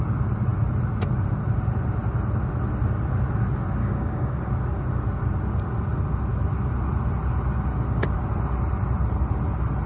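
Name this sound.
golf club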